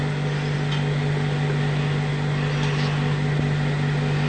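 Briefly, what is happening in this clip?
Hampton Bay Callaway 2 ceiling fan motor running on medium speed: a steady electric hum.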